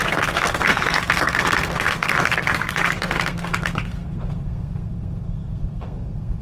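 Crowd applauding, the clapping dying away about four seconds in and leaving a quiet low steady hum.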